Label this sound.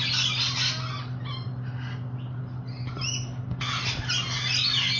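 lorikeet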